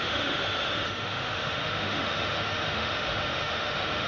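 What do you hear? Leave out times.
Radio-controlled scale models of a Zettelmeier ZL 4001 wheel loader and a MAN tipper truck running, with a steady mechanical whine and engine-like drone.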